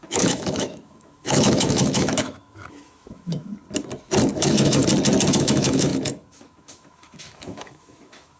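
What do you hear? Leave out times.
Hand-cranked 1900 Robert W. Paul 'Century' 35mm projector mechanism with a three-slot Geneva-type intermittent wheel, clattering rapidly while it runs. It goes in several short runs with loose clicks and knocks between them.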